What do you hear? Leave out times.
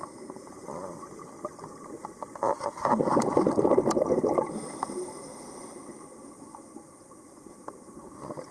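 Scuba diver breathing through a regulator underwater.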